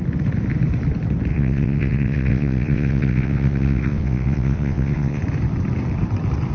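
Rainy street ambience: a steady wash of rain and wet-street noise, with a higher hiss that swells and fades again around the middle.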